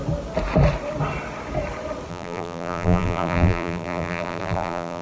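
A person chewing a mouthful of burger, with soft irregular mouth and swallowing noises. A single low thump comes about half a second in.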